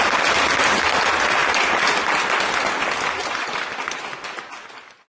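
Applause from a crowd, many hands clapping, fading out steadily over about five seconds to silence.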